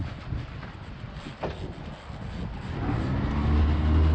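Boat's outboard motor running, picking up to a louder, steady hum about three seconds in. A single sharp knock about one and a half seconds in.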